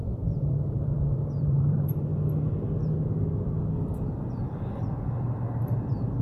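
A steady low engine-like hum, with small high bird chirps about once a second and a few faint ticks.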